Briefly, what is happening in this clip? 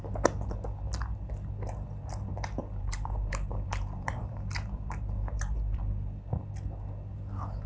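Close-miked chewing and wet mouth smacks of a person eating wheat fufu and oha soup with fish by hand, with sharp clicks scattered throughout.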